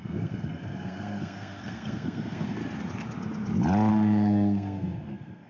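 Car engines running close by, with a rough, uneven low rumble. About three and a half seconds in comes a loud pitched sound that sweeps up and holds for about a second before dropping away.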